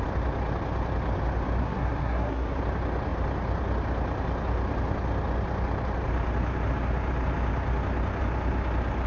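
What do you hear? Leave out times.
Fire engine's diesel engine running steadily at the scene, a constant low hum under a broad rush of mechanical noise, while it supplies water through hoses laid to the ladder truck.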